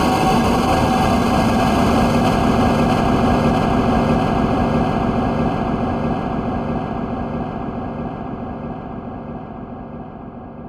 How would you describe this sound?
Sound effects > Other
the voice of hell
this is what you hear when you enter hell.
abyss, voice